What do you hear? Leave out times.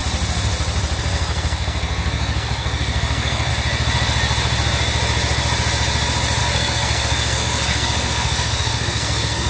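Band sawmill running with a steady low hum while its blade saws lengthwise through a thick teak plank.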